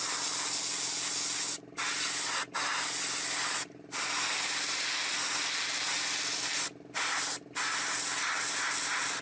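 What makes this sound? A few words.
airbrush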